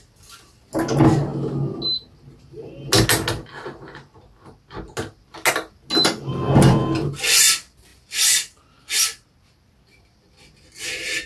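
Badminton racket being strung with Yonex BG80 string: the string swishes as it is pulled through, amid sharp clicks and knocks from the stringing machine and its clamps, about a dozen separate sounds in all.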